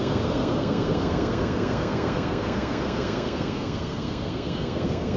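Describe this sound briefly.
Ocean surf breaking and washing up a sandy beach, a steady rushing that swells and eases, with wind buffeting the microphone.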